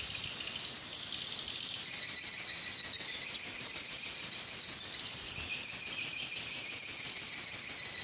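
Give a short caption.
Swiftlet calls: buzzy, twittering chirp trills that come and go in bursts, over a steady high insect drone.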